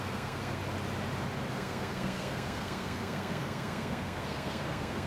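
Motor boat's engine running steadily under way, a low even hum with water and air noise around it.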